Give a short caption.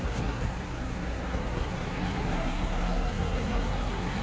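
Street traffic: cars and vans driving past with their engines running, a steady low rumble with a faint engine whine that slowly rises and falls.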